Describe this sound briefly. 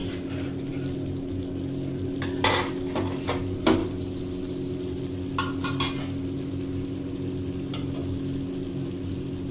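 A spoon and spatula stirring a thick, simmering egg masala gravy in a metal pan, with scraping strokes and a soft sizzle.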